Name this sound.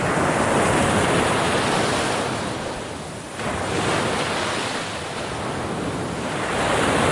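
animal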